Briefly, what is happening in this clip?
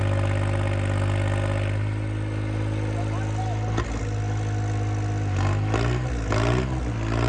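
Diesel tractor engine running steadily at high revs while the tractor stands on its rear wheels in a wheelie stunt, the rear tyres churning sand.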